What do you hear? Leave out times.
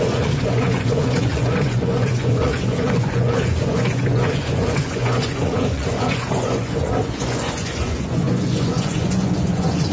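Washing machines running: a top-loading washer's agitator churning and sloshing water in its tub over a steady motor hum.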